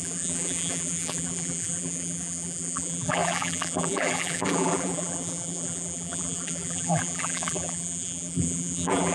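Shallow water sloshing and splashing as someone wades and grabs at a fish. A cluster of splashes comes about a third of the way in and a few smaller ones near the end, over a steady high chirring of insects.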